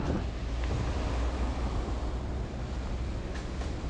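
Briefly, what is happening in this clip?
Wind buffeting the microphone over a steady rumble of street traffic.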